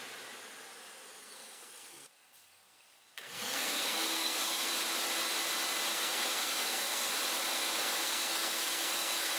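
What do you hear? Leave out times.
80-litre, 3200 W three-motor commercial wet and dry vacuum cleaner running loudly with a steady whine.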